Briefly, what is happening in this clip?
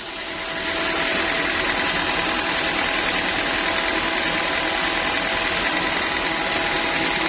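Band sawmill machinery running.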